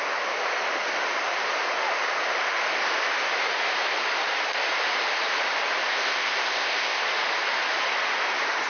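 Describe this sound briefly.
Steady rush of a creek flowing over rocks.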